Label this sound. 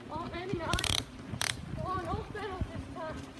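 voices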